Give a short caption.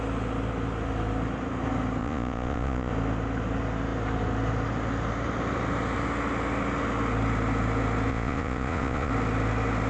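Heavy diesel engine of earth-moving machinery running steadily, a constant low drone with little change in pitch.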